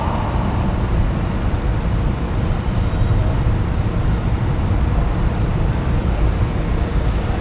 Vitória, Portugal - Cordoaria Garden, Porto
João Chagas Garden - popularly known as the Cordoaria Garden in Porto.
Sounds of seagulls and pigeons eating bread crumbs.
Traffic and the sound of an ambulance.
Zoom H4n
December 2014